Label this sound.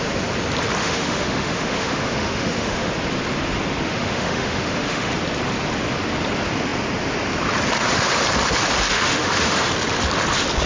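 rushing noise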